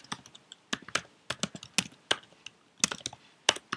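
Typing on a computer keyboard: an uneven run of key clicks, about five a second, with a short pause a little before three seconds in.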